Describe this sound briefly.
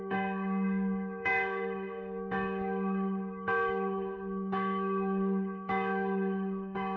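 Swinging church bell cast in Midwolda in 1949 (about 580 kg, strike note G), rung by a crankshaft drive. Its clapper strikes in a steady, even rhythm, each stroke ringing on over a low hum that carries through.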